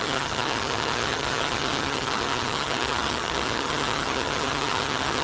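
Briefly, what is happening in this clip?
Steady rushing of flowing river water, an even hiss with a low hum underneath.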